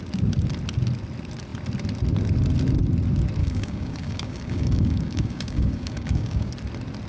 Yonghe, New Taipei City - Thunderstorm
Thunderstorm, Sony ECM-MS907, Sony Hi-MD MZ-RH1
板橋區 (Banqiao), 新北市 (New Taipei City), 中華民國, 28 June 2011